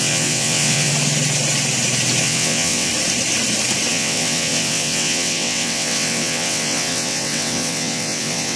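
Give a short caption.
A small motor running steadily, a constant hum with a hiss over it.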